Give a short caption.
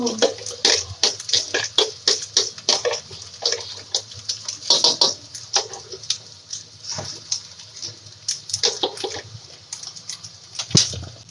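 Kitchen dishes and utensils clattering as they are handled: a steady run of sharp clinks and knocks of bowls, pans and cutlery.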